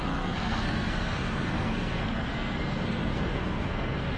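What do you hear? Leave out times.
Steady low rumble of a vehicle riding along a busy city road among other traffic.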